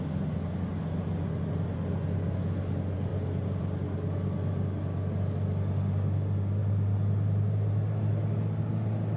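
Engine of an open-sided passenger truck heard from on board, running with a steady low drone amid wind and road noise. The drone swells about two-thirds of the way through.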